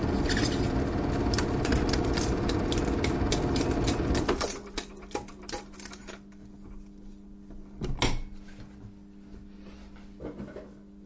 8mm Projector Close Rewind
Sound of rewinding an 8mm film reel with a "Braun Visacustic 2000 digital". Close-up recording with a Tascam DR-05
noise, motor, super8, projector, machine, mechanical, 8mm, film